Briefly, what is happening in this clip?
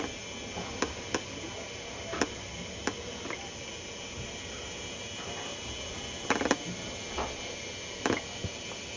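Steady hiss and hum of a camcorder's own recording noise, broken by about a dozen irregular sharp clicks and taps from the camera being handled.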